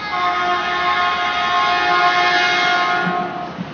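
An approaching passenger train's air horn sounding one long blast of several tones at once for a grade crossing. The blast cuts off about three and a half seconds in.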